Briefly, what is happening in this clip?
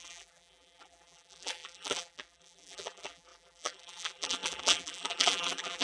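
A wrapped book being unwrapped by hand.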